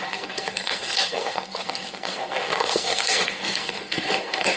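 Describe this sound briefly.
Yu-Gi-Oh booster-pack wrappers crinkling and rustling in irregular, quick crackles as packs are opened.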